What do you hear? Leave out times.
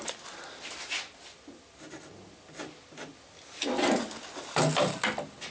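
Rubbing and scuffing on wood with a few louder knocks, from hands and tools working against the side of a wooden centreplate case while it is measured and marked.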